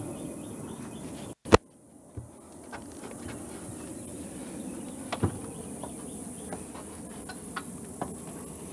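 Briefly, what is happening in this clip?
Scattered light knocks and clicks of a wooden beam and a stepladder as the beam is carried up onto the frame, over a steady outdoor background with a high hiss of insects.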